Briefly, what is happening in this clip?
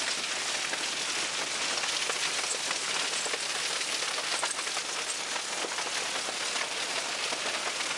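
Rubble Master RM80 mobile impact crusher running under load, crushing rock: a loud, steady clatter and rattle of stone through the machine.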